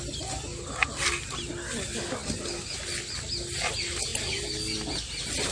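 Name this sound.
chicken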